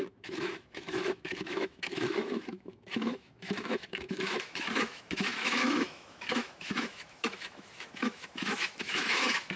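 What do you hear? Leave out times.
Jahn masonry repair mortar being mixed by hand with water in a small plastic bucket.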